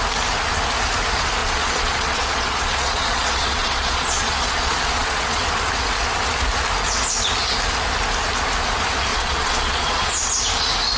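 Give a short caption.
Heavy rain falling steadily, with a low rumble underneath.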